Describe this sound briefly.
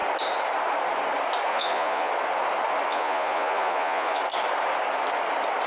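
Small metal clicks and clinks of a bolt and an inline skate wheel being fitted by hand into an aluminium T-track.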